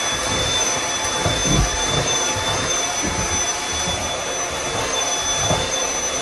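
Household appliance motor running steadily: a high whine over a rushing noise.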